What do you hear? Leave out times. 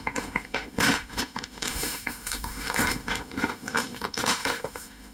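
Cardboard door of a Kinder advent calendar being pressed in and torn open by hand, with irregular crinkling and crackling.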